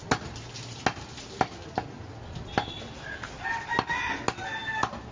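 Butcher's large chopper knife striking meat down onto a wooden log chopping block: about a dozen sharp chops at uneven intervals. Midway a long animal call, about a second and a half, sounds over the chopping.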